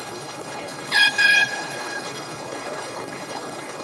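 A horn gives two short, loud, high-pitched honks about a second in, over steady outdoor background noise.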